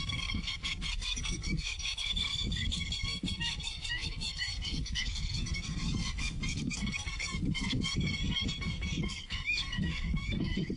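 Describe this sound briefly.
A large flock of waterfowl calling continuously, many high, wavering calls overlapping one another, over a low rumble.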